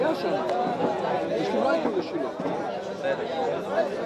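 The din of a yeshiva study hall (beit midrash): many men studying Torah aloud at once, their overlapping voices merging into a steady, unbroken hubbub with no single voice standing out.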